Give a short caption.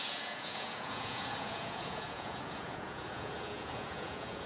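JR West 521 series electric train moving away along the track.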